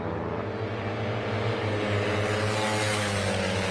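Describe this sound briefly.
Kawasaki Ninja 300 parallel-twin race bikes running at high revs along a circuit straight, their engine pitch dropping as they pass.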